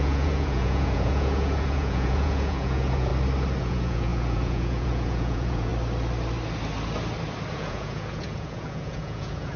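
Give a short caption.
Diesel engine of heavy earthmoving equipment running steadily, its level rising and easing over the stretch.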